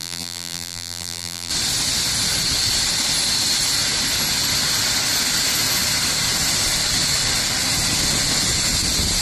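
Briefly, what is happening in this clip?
Bell 427 helicopter's Pratt & Whitney PW207D turboshaft engines starting up: a steady high hiss and whine.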